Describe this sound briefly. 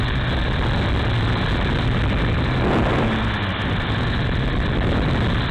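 Multirotor drone's electric motors and propellers whirring in a steady multi-tone buzz, picked up by its own onboard camera.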